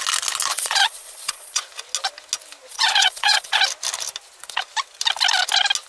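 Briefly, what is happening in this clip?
A screwdriver scraping and squeaking as it digs soft polyurethane that never cured out of an engine mount bush.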